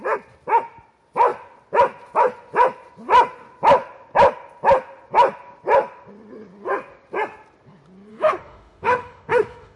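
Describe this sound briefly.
Slovak hound barking steadily at wild boar.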